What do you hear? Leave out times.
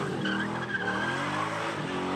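Car doing a burnout: the engine holds a steady note.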